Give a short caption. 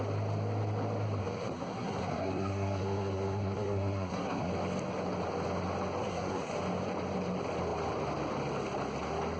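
Outboard motor of a small aluminium boat running steadily under way, with water rushing along the hull.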